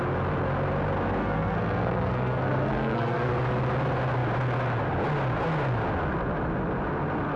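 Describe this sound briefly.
Honda CBR600RR's inline-four engine running at low road speed, heard from on the bike with wind noise over the microphone. The revs rise and fall several times with the throttle and gear changes, with other motorcycles' engines alongside.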